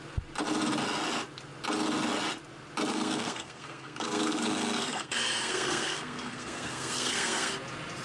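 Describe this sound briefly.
Wood lathe spinning a small wooden knob blank while a hand-held turning chisel cuts it, a scraping, hissing cut of steel on wood.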